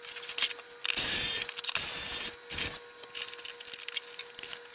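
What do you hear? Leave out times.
Cordless electric screwdriver running in short bursts to back out screws, mixed with irregular clicks, knocks and scrapes of a hard plastic appliance case being handled and pried apart.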